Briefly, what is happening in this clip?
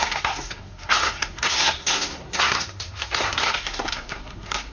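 Hard plastic toy guns clattering and knocking together in a cardboard box as a toy AK-47 is handled and lifted out, an uneven run of sharp clicks and rattles.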